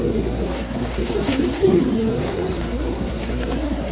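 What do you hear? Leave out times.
Domestic pigeons cooing over and over, several birds overlapping in low rolling coos, over a steady low hum.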